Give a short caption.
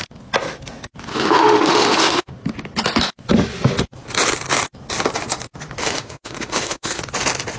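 Crinkling plastic snack wrappers and light clatter as packaged snacks are handled and dropped into clear plastic storage bins.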